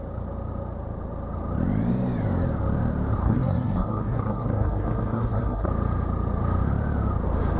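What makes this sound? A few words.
motorcycle engine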